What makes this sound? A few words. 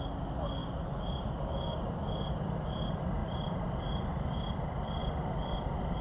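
cricket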